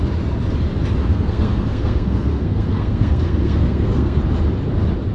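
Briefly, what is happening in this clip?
Freight train passing, with a steady low rumble of rolling railcars.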